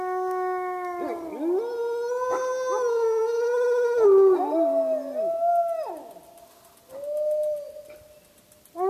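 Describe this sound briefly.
Wolves howling in chorus, several long gliding howls overlapping at different pitches.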